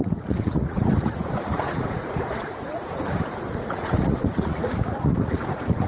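Wind rumbling on the microphone over small waves lapping at a sandy shore, with faint voices of bathers in the later part.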